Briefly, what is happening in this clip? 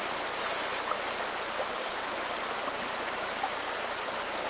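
Shallow rocky stream rushing over stones.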